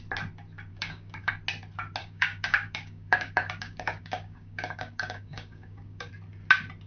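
A spatula scraping blended pepper and tomato out of a glass jug into a cooking pot: an uneven run of short scrapes and taps, a few each second, with one sharper knock near the end. A steady low hum lies underneath.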